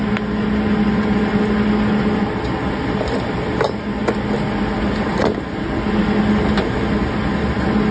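Welder tack-welding a sheet-steel patch panel: a steady electric buzz in three stretches of two to three seconds each, with a few sharp clicks between.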